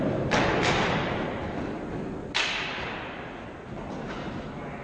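Floor hockey sticks and ball clacking in a gym: two sharp clacks close together about half a second in, another at about two and a half seconds, and one more just before the end, each followed by a long hall echo.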